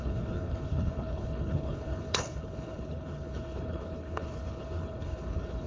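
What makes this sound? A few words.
softball bat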